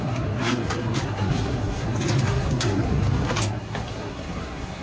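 Deep, steady rumble of a vehicle in motion, with a few sharp clicks and knocks. It drops noticeably quieter about three-quarters of the way through.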